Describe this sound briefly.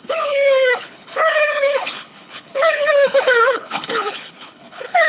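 Staffordshire bull terrier whining.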